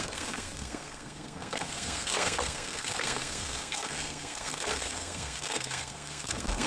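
Fire on a burning ATV crackling: irregular sharp snaps and pops over a steady hiss.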